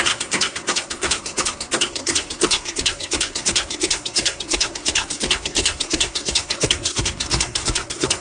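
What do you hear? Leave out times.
Meat dicing machine running.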